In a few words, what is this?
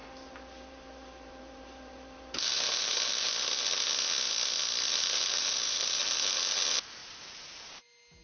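welding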